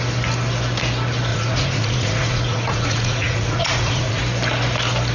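Chef's knife slicing raw chicken thighs on a plastic cutting board: soft wet squishes of the meat and a few light taps of the blade on the board, with one sharper click a little past the middle. A steady low hum lies underneath.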